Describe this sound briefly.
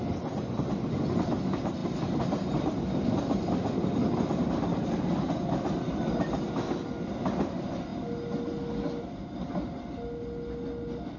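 Freight train wagons rolling past.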